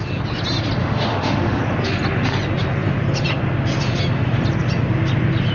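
Birds chirping and calling in quick short notes over a steady low rumble that slowly grows louder.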